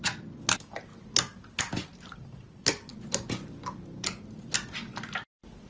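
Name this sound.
slime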